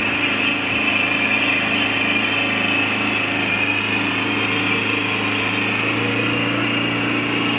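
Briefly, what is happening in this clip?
Diesel engine of asphalt-paving machinery running steadily at constant speed, a continuous drone with a low hum and no change in pitch.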